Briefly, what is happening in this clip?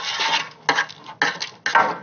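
Slotted wooden spatula scraping roasted squash cubes across a parchment-lined metal sheet pan into a soup pot: a series of short, irregular scrapes.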